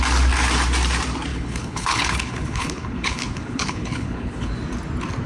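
Plastic bag of totopos (tortilla chips) crinkling as it is opened and handled, then crisp chips rustling and crackling as they are laid out on a plate, with a few sharp crackles.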